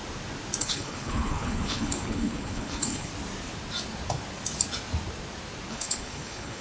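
Computer mouse clicking: a few faint, sharp clicks scattered over several seconds, many in quick pairs.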